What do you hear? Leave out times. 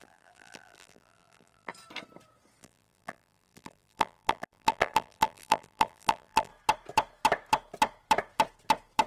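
Cleaver chopping soaked dried red chillies on a wooden chopping board.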